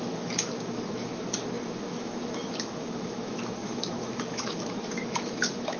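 Light drips and small splashes of water as kittens paw at minnows in a shallow plastic tub: scattered faint plinks that come thicker in the second half, over a steady low hum.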